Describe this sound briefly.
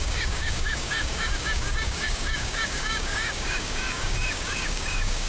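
White-bellied sea eagles calling around mating.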